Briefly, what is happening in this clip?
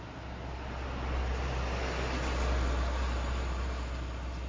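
Heavy trucks and a bus passing one after another on a road.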